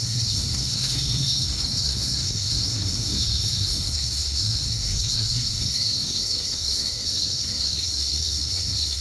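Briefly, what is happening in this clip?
Steady, faint chorus of insects chirping in the woods, over a low rumble.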